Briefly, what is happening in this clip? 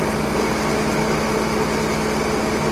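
Steady mechanical drone of the machinery augering wheat out of a hopper-bottom grain trailer: an even, unchanging hum with a fixed pitch.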